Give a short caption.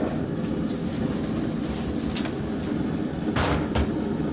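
Liquid pouring into a large aluminium stockpot.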